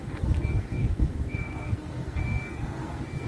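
A single high-pitched beep repeating at an even pace, about one half-second beep every second, over low wind rumble on the microphone.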